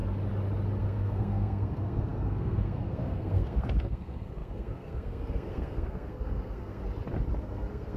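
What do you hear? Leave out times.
A motor vehicle's engine running as a loud low rumble.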